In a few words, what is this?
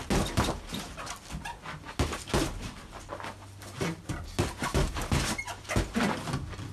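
punching bag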